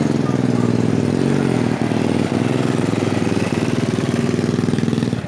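Small motorbike and scooter engines running at low speed close by, a steady, even engine note.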